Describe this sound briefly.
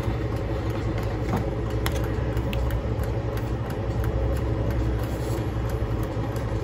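Vintage Heiss bim-bam mantel clock's mechanical movement ticking, with faint irregular clicks as its minute hand is turned by hand, over a steady low hum.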